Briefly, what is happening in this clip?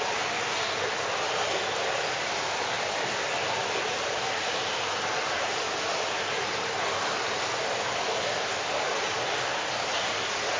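Running water, a steady even rush.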